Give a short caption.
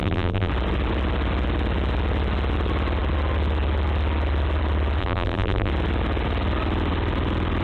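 Moto Guzzi sidecar outfit under way, heard from inside the sidecar.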